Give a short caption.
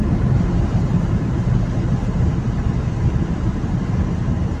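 Road noise inside a moving car on a wet road.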